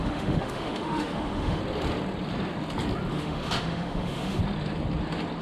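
Wind rushing over an action camera's microphone and bicycle tyres rolling on asphalt as a mountain bike coasts down a street, with a few sharp clicks and knocks from the bike.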